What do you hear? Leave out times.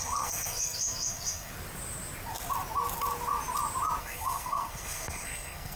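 Birds singing in short, rapid trills.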